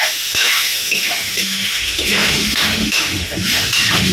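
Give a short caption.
Pork cubes sizzling in hot oil in a steel wok while a metal spatula stirs them, scraping and ticking against the pan: the meat is being lightly browned.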